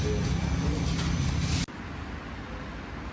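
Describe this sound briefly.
A steady mechanical hum with scattered clicks and knocks.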